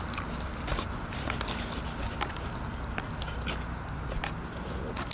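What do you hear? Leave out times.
Black bear licking and mouthing a trail camera right against the lens: irregular wet clicks and smacks over a steady low hum.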